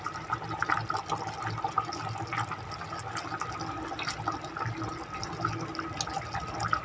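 Beef pochero, a thick tomato-based stew, bubbling at a boil in a pot: a steady stream of small irregular pops and plops.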